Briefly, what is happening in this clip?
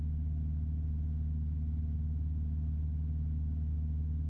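Single-engine Piper Warrior III's four-cylinder Lycoming engine and propeller running steadily at constant power, a low, even hum that does not change.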